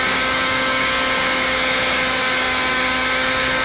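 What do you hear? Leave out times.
Nitro RC helicopter's glow engine and rotors running steadily in a hover, a loud high-pitched whine heard from a camera riding on the helicopter.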